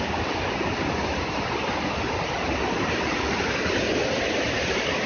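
Steady rush of a waterfall cascading over rocks. The hiss grows brighter in the second half.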